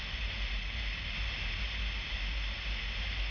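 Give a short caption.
Steady road noise of a car being driven, with a heavy low rumble.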